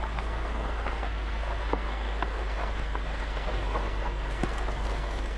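Suzuki Vitara driving along a gravel road: a steady low wind rumble on the microphone over the car's running and tyre noise, with scattered small ticks of loose stones.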